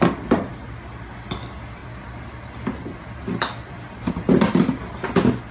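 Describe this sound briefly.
A kitten batting a golf ball around an indoor putting mat.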